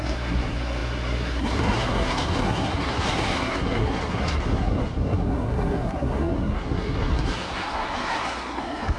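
Strong wind blowing across the microphone, a steady rushing noise with a low rumble that drops away near the end.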